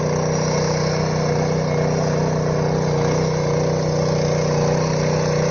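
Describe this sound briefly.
A 7 hp power weeder's small single-cylinder petrol engine runs steadily under load as its rotary tines till the soil.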